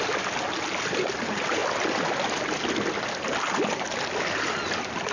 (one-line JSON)
{"title": "Chemins des douaniers, Dinard - Waves on the rocks in Dinard", "date": "2020-08-05 10:44:00", "description": "Waves on the rocks in Dinard, under the \"Chemin des Douaniers\".\nSound of the wave, some background noise far away from the beach and the city.\nRecorded by an ORTF Schoeps CCM4 x 2 in a Cinela Suspension and windscreen\nDuring the workshop “Field-Recording” by Phonurgia 2020", "latitude": "48.64", "longitude": "-2.06", "altitude": "20", "timezone": "Europe/Paris"}